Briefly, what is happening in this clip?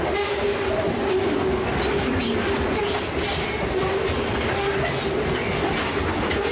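Freight train of covered hopper wagons rolling past on a curve: a steady rumble with wheels clicking over the rail joints and a wavering squeal from the wheels on the curve.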